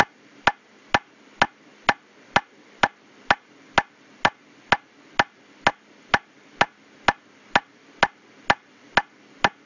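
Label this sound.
metronome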